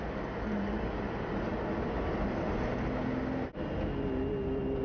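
Inside the cabin of a BMW E30 convertible on the move: its swapped-in M20B25 straight-six running under way under heavy road and wind noise, the engine tone shifting in pitch. The sound drops out for a moment a little past halfway.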